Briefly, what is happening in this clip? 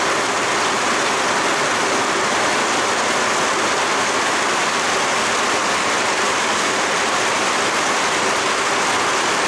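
Heavy rain falling, a steady, even rushing hiss with no crackles or knocks.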